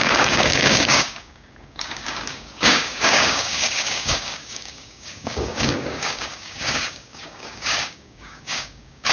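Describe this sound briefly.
Clear plastic packaging of a football shirt crinkling and rustling in handling as the shirt is taken out of it. It comes in bursts.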